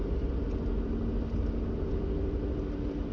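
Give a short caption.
Car driving along a paved road, heard from inside the cabin.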